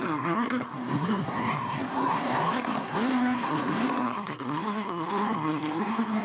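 Peugeot 307 WRC rally car's engine revving hard through a slide on a muddy stage. The pitch rises and falls over and over with the throttle and gear changes.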